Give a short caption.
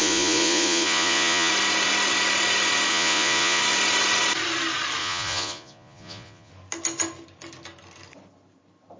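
Wood lathe running while a turning chisel cuts the spinning wooden piece, a loud steady hiss of cutting over the machine's hum.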